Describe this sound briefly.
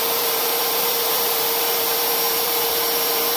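Scattered clicks and knocks of handling.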